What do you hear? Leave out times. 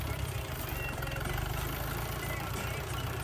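Tractor diesel engine running steadily with a low, even hum, heard from the driver's seat while the tractor drives along.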